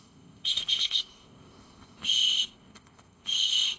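Dog-training whistle blown: a quick run of about five short pips, then two longer blasts about a second apart.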